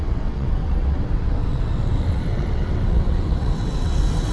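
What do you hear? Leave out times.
Time-stretched (Paulstretch) soundscape.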